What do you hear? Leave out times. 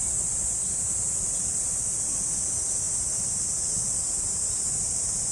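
Insects calling in a steady high-pitched drone over a low rumble of wind and water.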